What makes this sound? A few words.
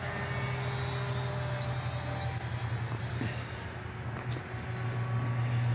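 model airplane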